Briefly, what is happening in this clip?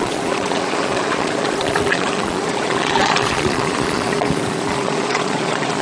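Small waves lapping and splashing against shoreline rocks, with soft irregular splashes and clicks.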